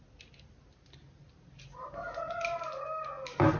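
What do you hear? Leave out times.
Light clicks and taps of a Shimano Stella spinning reel being handled as its crank handle is fitted.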